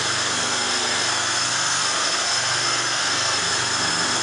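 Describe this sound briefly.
Cordless drill running steadily at constant speed, spinning a mixing rod to stir catalyst into polyester fibreglass resin, with a thin, steady high whine from the motor.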